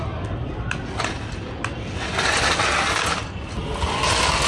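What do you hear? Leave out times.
Toy RC car's small electric motor and gears whirring as its wheels grind and rattle over rough concrete.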